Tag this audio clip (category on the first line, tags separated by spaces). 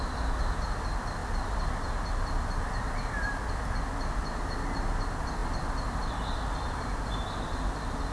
Soundscapes > Nature
meadow field-recording soundscape raspberry-pi phenological-recording nature alice-holt-forest natural-soundscape